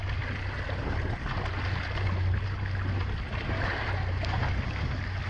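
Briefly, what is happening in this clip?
Boat running on the sea.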